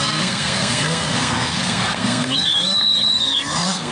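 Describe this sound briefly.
Small youth dirt bike engines running and revving up and down as the young riders pass.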